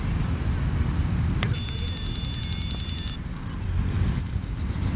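Outdoor background noise with a steady low rumble. About one and a half seconds in there is a short, rapid, high-pitched trill of evenly spaced pulses, lasting about a second and a half.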